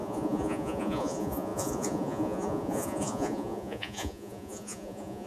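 A person eating chewy fried instant noodles: soft, wet slurping and chewing, with a few short sharp clicks. A steady low hum runs underneath.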